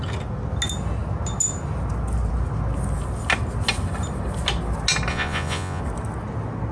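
Scattered metallic clinks and clicks from a socket ratchet and the chrome Daytona engine guard as it is fitted to a motorcycle frame bolt, a few clinks ringing briefly, with a quicker run of clicks in the second half. A faint low hum runs underneath.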